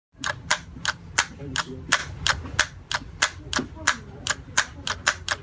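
Sharp plastic clicks, about three a second, from the spring-loaded lock bar and release button of a timer-lock cigarette case being worked by hand.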